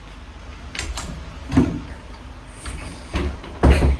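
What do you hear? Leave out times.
A few scattered knocks and thumps, like objects being set down or moved.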